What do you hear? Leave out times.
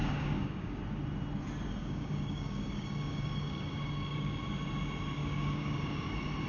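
Madrid Metro 8000-series electric train pulling away from an underground platform: a steady electric whine from the traction equipment over a building rumble of steel wheels on rail.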